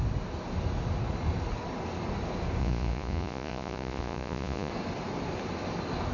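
Fishing boat's engine running in a steady low rumble as it motors into its slip, with wind buffeting the microphone, gustier in the first few seconds.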